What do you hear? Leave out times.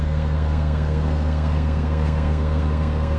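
Boat engines running steadily as a ferry and an outboard motorboat head out across the river: a constant low drone that does not change.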